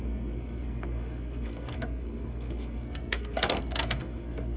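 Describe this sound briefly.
Frigidaire FFRE08L3Q1 window air conditioner running with a steady low hum, while its plastic front grille louvers give off scattered sharp clicks as they are handled.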